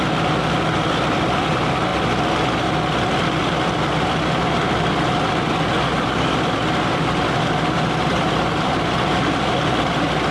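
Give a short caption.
Audi RS6 C8's twin-turbo 4.0-litre V8 running steadily on a chassis dyno, loud and even with no revving.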